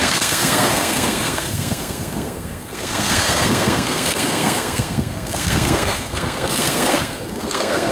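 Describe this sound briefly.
Small waves washing onto a beach, with wind buffeting the microphone.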